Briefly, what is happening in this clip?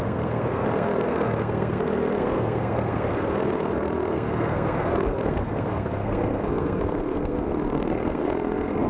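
Dirt bike engine running under way.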